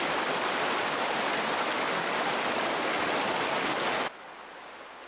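River rapids rushing in a loud, steady roar of whitewater, which drops suddenly to a much fainter hiss about four seconds in.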